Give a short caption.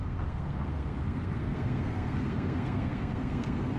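Steady low rumble with a hiss over it and a few faint ticks.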